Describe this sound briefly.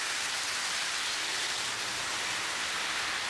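Lionel O-scale three-rail model train rolling past on the track: a steady, even rushing noise of metal wheels on rail and running motors.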